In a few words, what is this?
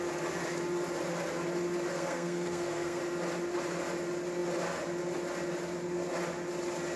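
grinding machine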